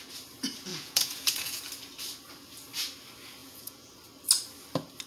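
Sipping a thick fruit smoothie through a straw from a plastic cup: a few short sucking slurps and small clicks, spread out with quiet in between.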